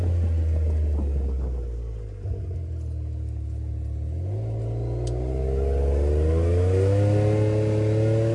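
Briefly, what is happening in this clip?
Can-Am Maverick X3 side-by-side's turbocharged three-cylinder engine, heard from the driver's seat while driving a dirt track. The engine note rises and falls with the throttle.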